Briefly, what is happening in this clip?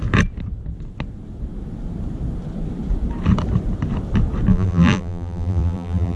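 Wind rumbling on the microphone, with a scattering of sharp clicks and scrapes.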